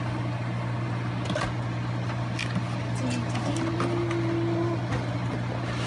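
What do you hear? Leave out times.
Cardboard box of a toy blaster being opened by hand: a few scattered clicks and taps.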